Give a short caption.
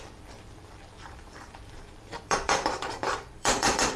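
Spatula stirring and scraping a thick masala paste in a kadhai.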